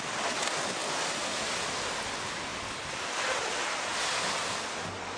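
Small waves breaking and washing up the shore, with wind rushing across the microphone.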